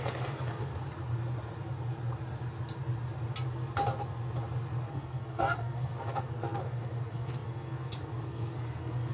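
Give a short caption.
Kitchen sounds.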